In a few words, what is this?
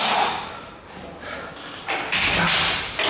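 exhalation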